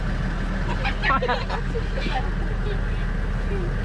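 A vehicle's engine idling steadily with a low, even hum, heard from inside the cab with the door open. Children's voices come through faintly over it.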